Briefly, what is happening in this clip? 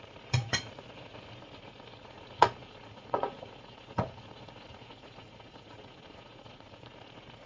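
Metal ladle clicking and tapping against a cloth-lined tray as thin rice-flour batter is spread for steamed rice rolls, a dozen or so sharp clicks in two clusters, over a steady hiss from the steamer beneath.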